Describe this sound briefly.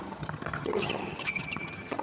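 Tennis rally on an indoor hard court.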